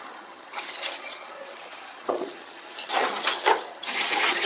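Lump charcoal being handled in a metal barbecue grill box while it is lit. A few light clicks come first, then two rough bursts of scraping and clinking in the second half.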